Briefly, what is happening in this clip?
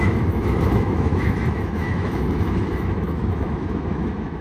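Loaded container wagons of a long freight train rolling past close by, steel wheels on the rails making a steady heavy rumble with faint knocks.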